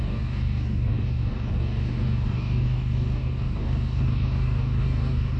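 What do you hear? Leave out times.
Motorcycle engine running steadily while riding at an even speed, a constant low hum with road and wind noise.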